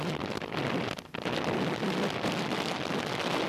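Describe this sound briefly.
Wind buffeting the microphone over a boat's motor running steadily.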